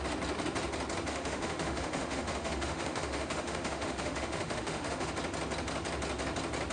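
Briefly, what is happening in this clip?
CNY E900 computerized embroidery machine stitching at speed, a rapid, even run of needle strokes as the hoop moves the fabric. It is a test run after repair, with its power supply, rotary hook and bobbin case replaced, and it keeps going smoothly without a stop.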